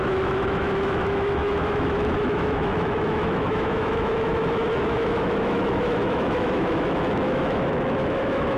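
Moscow metro 81-717.5M "Nomernoy" train heard from inside the car: its traction motors whine, the pitch rising steadily as the train gathers speed, over the loud rush and rumble of the running train.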